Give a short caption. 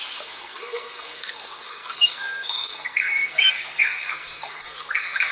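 Rainforest ambience of many birds calling at once: short chirps, fast trills and whistled notes overlapping.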